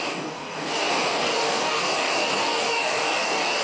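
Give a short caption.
Homemade 2x72-inch belt grinder starting up with its abrasive belt running over the small-wheel attachment and the polyurethane idler wheel.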